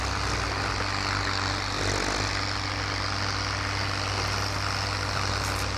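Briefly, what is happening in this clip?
Kässbohrer PistenBully snowcat's diesel engine running steadily while it works, its engine speed shifting now and then.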